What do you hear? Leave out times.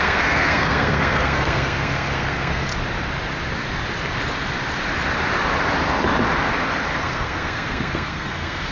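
Road traffic on a multi-lane highway: a steady rush of cars and motorbikes with a low engine rumble, swelling as vehicles pass.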